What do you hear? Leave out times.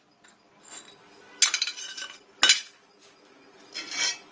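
Glazed ceramic wall tile being scored by hand along a straightedge.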